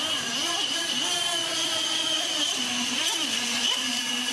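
Radio-controlled speedboat's motor running, its pitch stepping up and down several times as the throttle is opened and eased, with a steady high whine above it.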